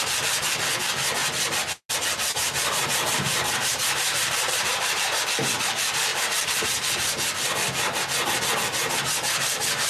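Hand-sanding a Volkswagen Beetle's aftermarket front fender with a sanding block: quick, even back-and-forth strokes of sandpaper over the body filler, about five a second, finishing the panel to primer-ready. The sound cuts out for an instant about one and a half seconds in.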